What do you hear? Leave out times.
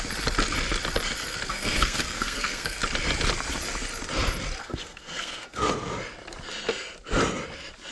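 Full-suspension mountain bike rolling down a rough dirt trail: continuous clattering and rattling from the chain, frame and suspension, with ticking from the rear hub and tyre noise.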